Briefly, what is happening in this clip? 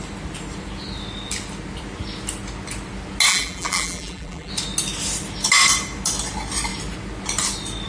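Spoon and chopsticks clinking and scraping against a bowl during eating.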